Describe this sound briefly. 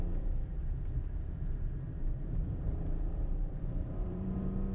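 Toyota Aygo's engine, fitted with a K&N aftermarket air intake, heard from inside the cabin under hard acceleration. The engine note climbs in pitch through the revs and drops back at each gear change.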